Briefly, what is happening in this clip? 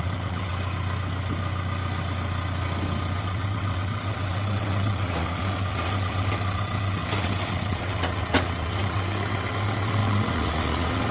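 CASE backhoe loader's diesel engine running steadily at low revs as the machine creeps up onto a lowboy trailer.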